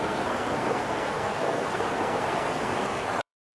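Fast-flowing stream in full flow rushing over rocks and small cascades: a steady roar of water that cuts off abruptly about three seconds in.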